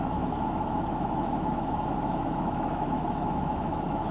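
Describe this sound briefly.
Steady road noise of a car driving: tyres and engine running at an even level without a break.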